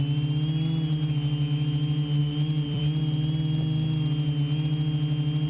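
TBS Discovery quadcopter's brushless motors and propellers whirring as it hovers, heard from its onboard camera: a steady droning hum whose pitch wavers slightly.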